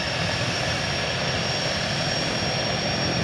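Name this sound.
floatplane engine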